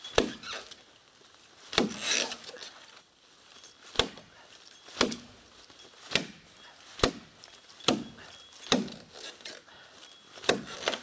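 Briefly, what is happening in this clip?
Axe chopping into the trunk of a dead standing tree.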